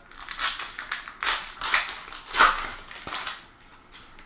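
Plastic wrapper of a Panini Prizm Fast Break basketball card pack being torn open and crinkled by hand: a string of irregular crackling rustles, loudest about two and a half seconds in.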